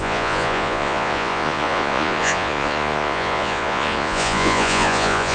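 Steady rush of river water with splashing as a herd of elk runs through a shallow river.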